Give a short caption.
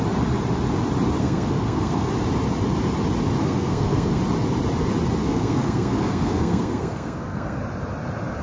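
Loud, steady roar of a large volume of canal water cascading and churning as white water down a concrete channel.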